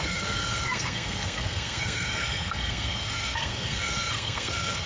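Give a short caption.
Radio-controlled model Caterpillar D11 bulldozer's electric drive and gearing whining faintly in short spells that start and stop as it pushes dirt, with scattered sharp clicks.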